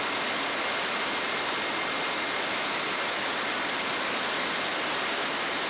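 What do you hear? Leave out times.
Steady, unbroken machine noise of a textile weaving shed, its looms and humidification spray nozzles merging into one even noise with no distinct beats, plus a faint high steady tone.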